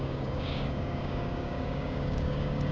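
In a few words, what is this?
car engine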